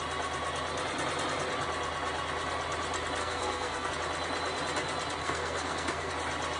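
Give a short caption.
Singer Fashion Mate electric sewing machine running steadily as it sews a zigzag stitch through a scrap of cotton pillowcase with a heavy denim needle.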